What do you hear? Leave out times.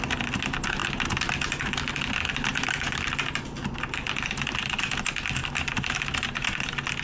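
Fast typing on a Tecware Phantom tenkeyless mechanical keyboard with Outemu Red linear switches: a dense, continuous clatter of keystrokes.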